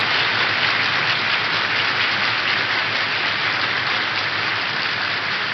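A large assembly applauding: a dense, steady clatter of many hands clapping together, easing off slightly near the end.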